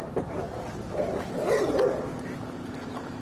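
A dog barking in short rough bursts, once at the start and again in a quick cluster about one and a half seconds in, with a faint steady hum underneath in the second half.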